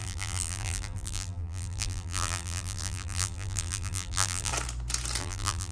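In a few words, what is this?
card pack wrapper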